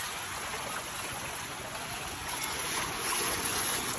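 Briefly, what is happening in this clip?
Wind buffeting the microphone and water washing, over a faint steady low hum of a boat's motor.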